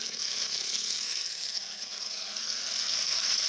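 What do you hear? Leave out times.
Several motorcycles ride one after another through a shallow ford: their engines run and rev as each passes, and their tyres throw up splashing water over the hiss of the running stream.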